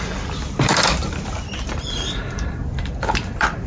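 Handling noises of a plastic-bodied hedge trimmer and a clip-on spark checker: a short clatter about a second in as the trimmer is set down on brick pavers, then a few light clicks near the end.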